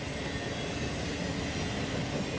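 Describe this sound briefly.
Double-stack intermodal freight train rolling past: a steady rumble and clatter of wheels on rail.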